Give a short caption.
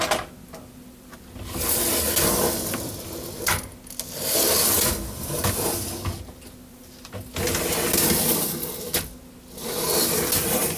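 Empty wire dishwasher racks rolled out and pushed back in on their wheels and rails, several times over, with metallic rattling and sharp clicks as they stop. This is the ordinary sound of empty racks moving, not a fault.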